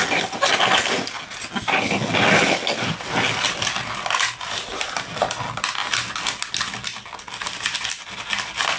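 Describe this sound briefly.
Inflated latex modelling balloon squeaking and rubbing under the hands as it is squeezed and twisted into a heart shape.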